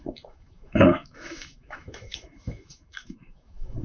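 Wet lip smacks and tongue clicks from a man tasting a mouthful of beer, a run of short sharp clicks after a brief grunt about a second in.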